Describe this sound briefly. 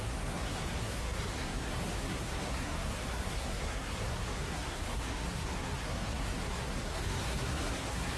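Steady rain, an even unbroken hiss with no single drops or thunder standing out.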